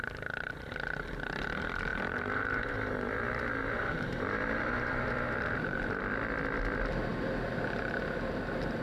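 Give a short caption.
Enduro motorcycle engine running at speed on a dirt track, under heavy wind noise on the on-board camera's microphone.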